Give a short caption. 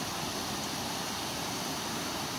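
Shallow stream running over rocks: a steady, even rushing of water.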